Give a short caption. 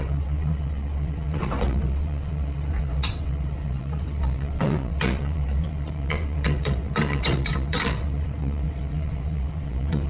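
Steel bolt, washer and linkage plates of an ATV implement lift being handled and fitted together by hand: scattered metallic clicks and clinks.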